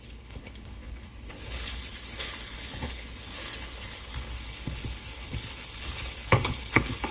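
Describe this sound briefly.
Wooden slotted spatula stirring and breaking up baked feta and roasted cherry tomatoes in a glass baking dish.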